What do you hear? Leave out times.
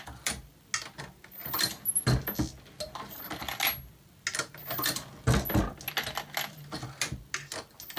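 Fired 6.5 Creedmoor brass cases being deprimed in a single-stage reloading press with a Lee decapping die: a string of small metallic clicks and clinks.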